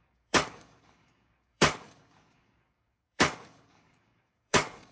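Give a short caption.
Centurion Arms Recce rifle, a semi-automatic AR-15 in 5.56 mm, firing Mark 262 ammunition shot by shot.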